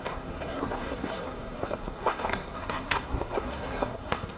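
A man chewing a mouthful of lamb hotpot with baked celeriac topping, with faint irregular mouth clicks.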